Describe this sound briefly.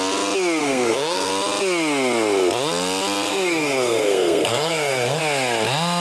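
Farmer Jones MS660-clone two-stroke chainsaw on a test run, revved up and down in quick blips and held at high revs.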